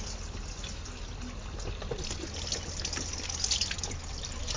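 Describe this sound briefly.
Water dripping and splashing as eggplants are rinsed by hand.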